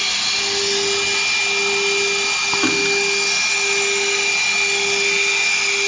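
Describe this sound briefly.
Automatic drilling and tapping machine for wooden brush backs running: a steady motor hum with a pulsing tone and a higher whine. Short hisses and sharp clacks break in now and then.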